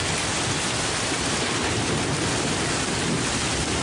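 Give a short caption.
Steady rain with low rumbles of thunder rolling in and swelling several times.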